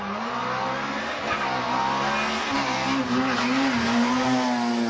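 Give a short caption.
Rally car engine revving hard on a tarmac stage.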